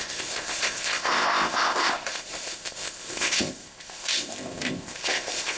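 Bodies, clothes and shoes scraping and rubbing against a wooden frame as people squeeze through a narrow opening, in irregular bursts with a few sharp knocks.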